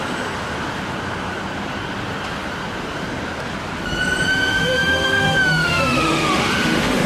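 Ambulance siren on a Mercedes Sprinter ambulance, faint over street traffic at first. About three and a half seconds in it comes in loud: one long high wail that holds, then slides down, and starts again near the end.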